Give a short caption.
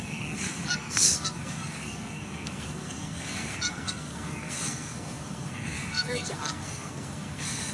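Short bird calls repeating on and off over a steady low rumble.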